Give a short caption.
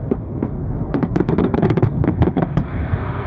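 Aerial fireworks display.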